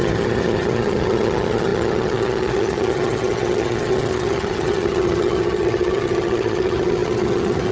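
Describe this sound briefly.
Engine running steadily at an even speed: a loud, constant drone.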